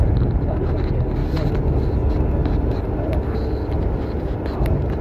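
City bus in motion, heard from inside the cabin: a steady low rumble of engine and road noise, with a few small clicks and rattles.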